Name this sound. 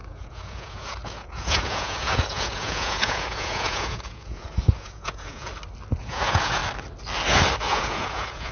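plastic bag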